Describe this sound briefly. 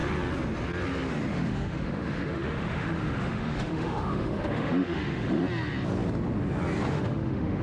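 Several motocross bikes racing on a supercross track, engines revving up and down continuously as the riders work the throttle.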